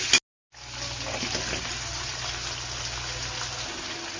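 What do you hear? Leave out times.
Vegetables sizzling in hot oil in a wok.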